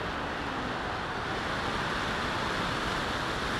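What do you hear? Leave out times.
Skyhunter RC plane's electric motor and propeller heard from on board: a steady pitched tone with a high whine rises in, holds.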